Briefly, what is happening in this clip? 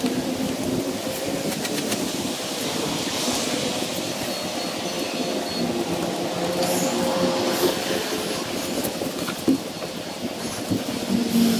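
Outdoor ambience with a faint, steady hum of distant engines, its pitch wavering slightly, and a few light clicks.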